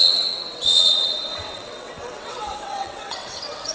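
Basketball court sound: the ball bouncing on the hardwood floor, with two high, steady squeals one after the other in the first two seconds.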